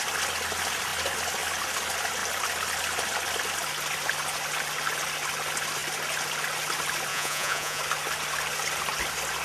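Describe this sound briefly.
Spring water trickling and running over stones, a steady splashy hiss with fine crackle.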